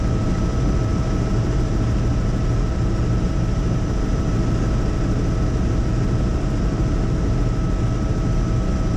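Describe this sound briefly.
Helicopter in flight, heard from on board: a loud, steady rotor and engine drone with a constant whine on top.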